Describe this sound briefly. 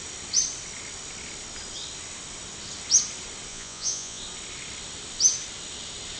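A steady high-pitched insect drone.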